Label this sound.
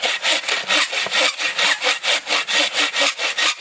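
hand saw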